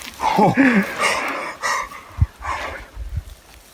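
A man breathing hard in quick, heavy breaths, worked up with excitement just after shooting a deer, following a short exclamation. There is a soft low thump about two and a half seconds in.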